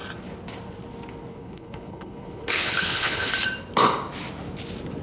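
Potter's wheel humming steadily, then a loud scrape of about a second as a metal tool works the clay at the foot of the pot on the wheel head, followed by a single knock; the hum stops at the scrape.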